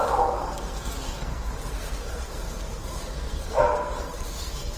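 Two short animal calls, each about half a second, about three and a half seconds apart, over a steady low background hum.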